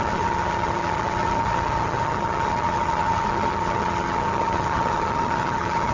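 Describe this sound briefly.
Steady hiss and electrical hum with a constant high-pitched tone, the background noise of the recording, with a faint click or two.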